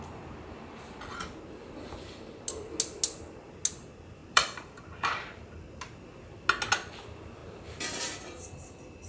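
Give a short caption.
Stainless steel kitchen tools, a measuring cup and tongs, handled and set down on a stone countertop.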